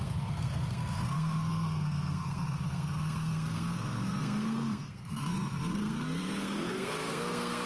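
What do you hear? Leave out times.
Rock bouncer buggy's engine revving under load on a steep dirt climb.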